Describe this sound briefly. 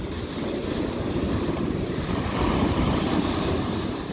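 Small waves breaking and washing up a shingle beach.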